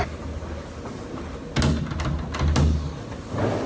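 A few sharp knocks about a second and a half to three seconds in, with some low rumble, over a quiet room.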